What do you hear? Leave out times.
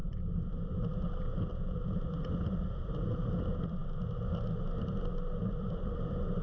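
Eliminator 31 XO Speedster performance powerboat running flat out at around 70 mph, a loud, steady engine drone mixed with rushing wind and water.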